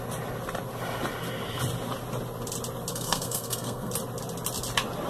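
Light handling noise of hands working craft materials on a tabletop: scattered small clicks and rustles as a straw hat and lace are pressed down and a hot glue gun is picked up and used, over a steady low hum.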